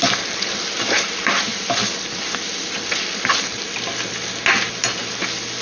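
Soya chunks, carrots and peas sizzling in a non-stick pan as they are stirred with a spoon, with scattered scrapes and clicks of the spoon against the pan and one sharper knock nearly four and a half seconds in.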